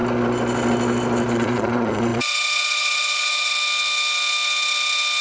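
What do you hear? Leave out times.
Old Delta bench-top wood lathe running with a steady whine while an acrylic pen blank spins against a hand-held abrasive pad.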